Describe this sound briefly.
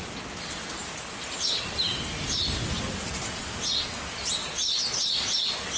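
Steady rain falling.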